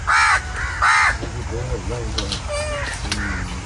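A bird calls twice with loud, harsh caws, each about a quarter second long and less than a second apart, followed by faint distant voices.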